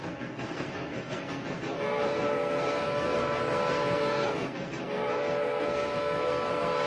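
Steam train running, its rumble building, with two long blasts of its whistle, each sounding several notes at once. The sound cuts off suddenly near the end.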